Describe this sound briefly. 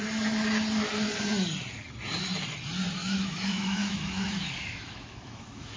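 Concrete needle (poker) vibrator running in wet slab concrete: a steady motor hum whose pitch drops and recovers several times. This compacts and smooths the freshly poured concrete.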